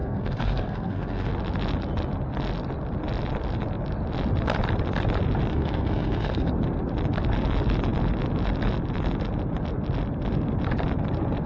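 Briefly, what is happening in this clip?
Wind buffeting the microphone and steady rolling noise while riding a bicycle, with a few sharp rattles or knocks.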